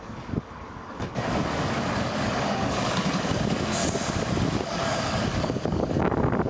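Fire engine's diesel engine and tyres as it drives past close by and pulls away. The sound rises about a second in, with a brief hiss about three and a half seconds in.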